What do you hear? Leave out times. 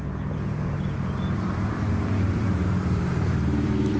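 A passing engine.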